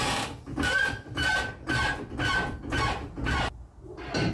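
Floor jack being pumped with its long handle to lift the front of a car: a rhythmic squeaky stroke about twice a second, seven in a row, then one more near the end.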